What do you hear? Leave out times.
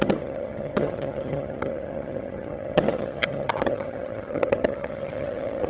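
Fireworks display.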